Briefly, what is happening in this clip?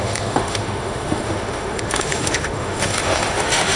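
Damp, clumpy garden soil being crumbled and sprinkled by hand into a grow bag to cover sown seeds: faint scattered crackles and rustles, with a few sharper small clicks.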